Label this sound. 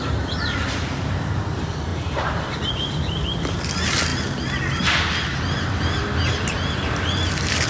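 bird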